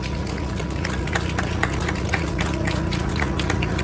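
Scattered hand claps and crowd noise in a lull between eisa drum numbers: irregular sharp claps, several a second, over a steady low hum.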